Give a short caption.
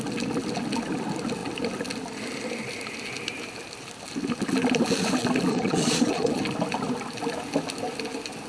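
Underwater scuba breathing.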